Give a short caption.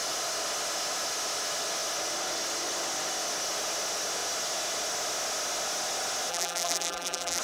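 Electric bench saw with a circular blade running steadily while it cuts through a large horse conch shell, a continuous high-pitched grinding hiss.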